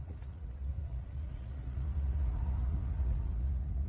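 Low, steady rumble of a car heard from inside its cabin, likely while it is being driven, growing louder about two seconds in.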